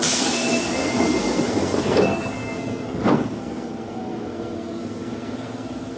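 Osaka Municipal Subway 20 series train, with a Hitachi IGBT-VVVF inverter, slowing to a stop at a platform: steady motor tones over running noise. A sudden hiss fades away just after the start, and two sharp knocks come about two and three seconds in.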